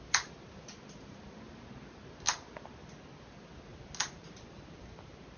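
Scissor-style pet nail clippers snipping through a cat's claws: three sharp clicks, about two seconds apart, with a faint tick or two between them.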